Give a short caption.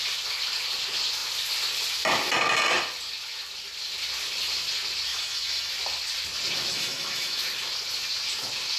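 Catfish frying in hot oil in a wok, a steady sizzle.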